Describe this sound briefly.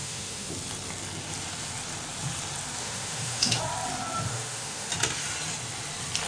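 A rose cookie (achappam) deep-frying in hot oil, sizzling steadily as it cooks until lightly brown after being flipped.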